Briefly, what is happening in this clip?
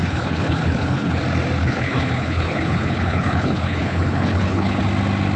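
Diesel farm tractor engine running steadily as the tractor pulls a tilling implement through a flooded paddy field.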